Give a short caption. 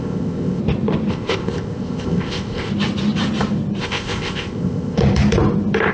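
Knocks and clatters of a wooden rolling pin and plastic cutters on a wooden board while sugar paste is rolled and cut, with short rubbing, hissing stretches between them.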